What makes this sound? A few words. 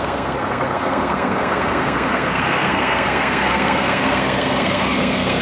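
jet boat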